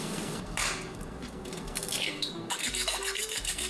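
Metal utensils clinking and scraping against a pan while cooking, with a run of quick scraping clicks about three seconds in.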